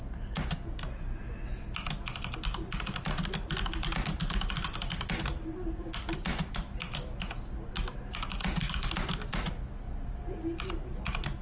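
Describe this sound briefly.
Typing on a computer keyboard: bursts of rapid keystrokes, with pauses and single key presses between them, over a low steady hum.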